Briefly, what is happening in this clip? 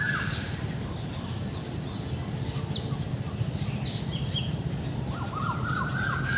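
Outdoor ambience.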